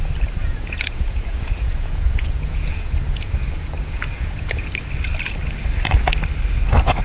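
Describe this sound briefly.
Small waves lapping against a moored boat's hull, under a steady muffled low rumble.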